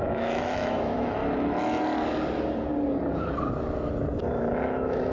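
Car engine running hard on an autocross course, its pitch rising and falling as the driver works the throttle, with tires squealing in bursts about half a second in and again around two seconds in.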